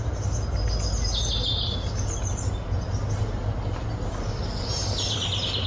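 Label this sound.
bird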